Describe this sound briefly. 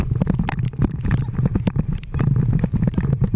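Wind buffeting the microphone of a tube-mounted camera, with water rushing and slapping beneath an inflatable towed tube skimming over the sea: a loud, deep, unbroken rush that flutters constantly.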